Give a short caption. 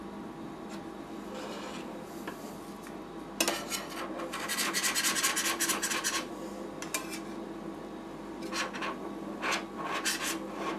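Metal spatulas scraping across the stainless-steel cold plate of a rolled ice cream machine, pushing frozen ice cream up into rolls in several bouts of quick scraping strokes. Under it the machine runs with a steady hum.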